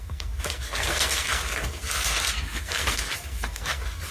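Irregular rustling and crinkling of newspaper and bedding with small clicks as a cat shifts its body on them.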